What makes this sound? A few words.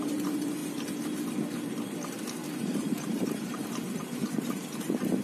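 minivan engine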